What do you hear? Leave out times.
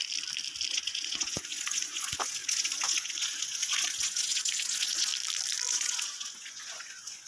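Hail and rain falling.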